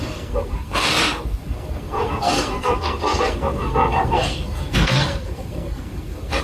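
Dog panting softly in short, irregular breaths, with one louder, sharper sound about four and a half seconds in.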